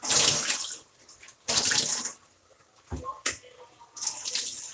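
Water from a kitchen faucet splashing as a hair-extension bundle is rinsed under it in a stainless-steel sink: two loud gushes in the first two seconds or so, a low thump about three seconds in, then quieter splashing.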